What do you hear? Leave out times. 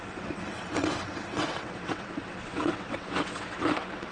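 Metal spoon scraping and chipping built-up frost in a freezer compartment.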